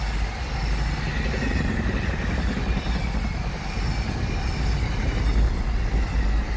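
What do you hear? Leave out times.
JR Freight container train on electrified main line passing at speed.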